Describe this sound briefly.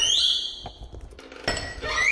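Ice cubes knocked and twisted out of a plastic ice cube tray and clinking into a glass.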